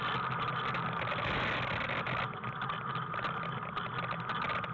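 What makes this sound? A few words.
tricycle wheels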